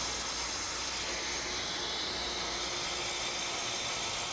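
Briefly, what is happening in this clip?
Festool plunge-cut track saw ripping a thick black walnut slab along its guide rail, a steady high motor whine over the cutting noise.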